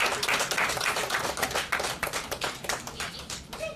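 A small audience applauding with hands clapping, the individual claps distinct; the clapping thins out and fades toward the end.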